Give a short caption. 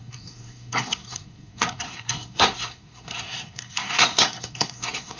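A paperboard box of oil pastels being handled and slid open: its tray scrapes out of the sleeve, with irregular clicks, rustles and the crinkle of plastic wrap.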